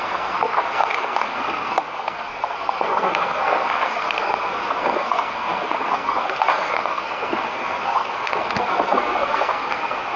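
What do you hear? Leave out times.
Water splashing and rushing around a kayak moving down a shallow creek, a steady wash sprinkled with many small ticks of drops.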